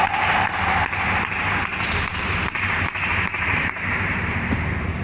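Spectators applauding, with sharp claps in an even beat of about two and a half a second that stop about three and a half seconds in, the applause dying away after.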